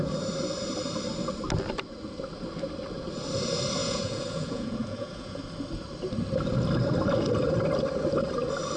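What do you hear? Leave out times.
Scuba diver breathing through a regulator, heard underwater.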